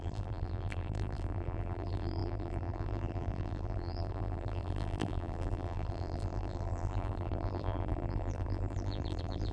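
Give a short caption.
Steady low rumble of wind on the microphone, with small birds chirping throughout from the pond's shore.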